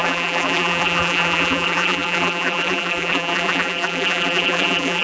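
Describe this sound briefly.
Torrential rain falling on a caravan's roof and windows, heard from inside as a steady, dense hiss.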